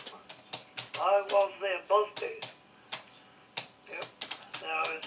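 Irregular clicking keystrokes on a computer keyboard, typed in quick runs, with a voice talking in short stretches between them.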